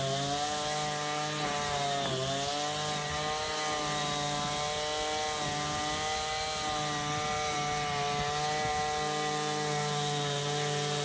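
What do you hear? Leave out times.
Backpack brush cutter engine running at high speed while its nylon trimmer head cuts grass.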